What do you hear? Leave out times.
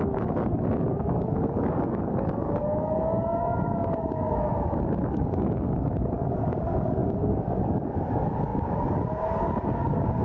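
Civil-defence air-raid sirens wailing, each rising and falling slowly in pitch, again and again, with more than one siren overlapping out of step: a missile-attack alert.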